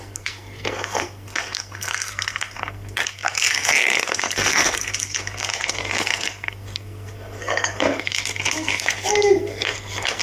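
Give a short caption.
Plain square Ülker biscuits being shuffled by hand on a plate: a dry, crisp rustling and crinkling with many small clicks, coming in clusters. A faint steady hum lies beneath.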